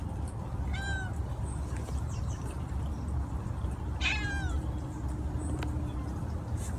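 A domestic cat meowing three times, short calls that each fall in pitch, about a second in, near the middle and again at the end, over a steady low background rumble.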